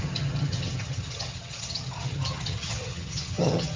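Breaded vegetable chops shallow-frying in oil in a frying pan over a medium gas flame: a steady sizzle with light crackling, over a low steady hum.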